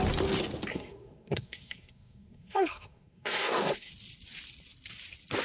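Large cardboard cutout being bent and handled: a loud crackling rush fades over the first second, then a knock, a short squeak and a brief loud rustle midway, with quieter scuffs near the end.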